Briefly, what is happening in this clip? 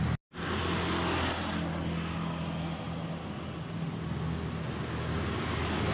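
Road traffic: motorbike and car engines running and passing by, a steady engine hum over road noise.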